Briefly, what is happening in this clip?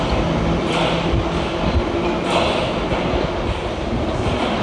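London Underground 1972 tube stock trains: first one running at a distance.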